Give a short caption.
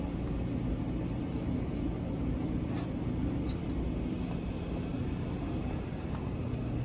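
A steady low mechanical hum and rumble, like an engine or machinery running, holding even throughout, with a few faint clicks over it.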